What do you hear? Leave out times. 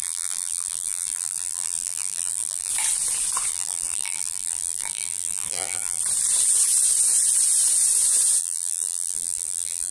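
Curry spice paste and sliced shallots, garlic and ginger sizzling in hot oil in a pot while being stirred with a wooden spatula, fried until the oil separates from the paste.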